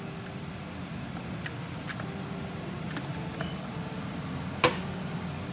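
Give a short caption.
Electric food steamer running with a steady low hum of boiling water. Over it come several sharp clinks and knocks as glass jars and the steamer's plastic parts are handled.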